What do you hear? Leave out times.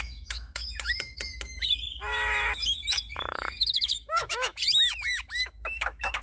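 A male and a female Javan myna calling back and forth in a duet: a quick run of harsh squawks, clicks and chatter mixed with whistled glides, with a few short pauses.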